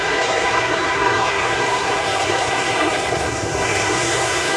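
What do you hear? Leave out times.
Freight train led by a GE C44-9W diesel locomotive approaching with its air horn blowing a steady chord.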